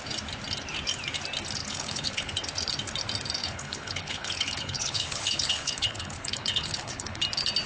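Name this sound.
frying oil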